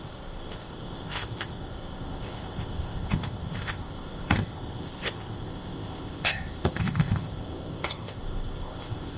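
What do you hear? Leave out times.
A cricket chirping at an even, steady pace, with scattered light clicks from the metal parts of a food press being handled.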